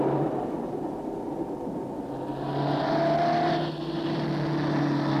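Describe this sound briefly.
Car engine running steadily as the sedan drives.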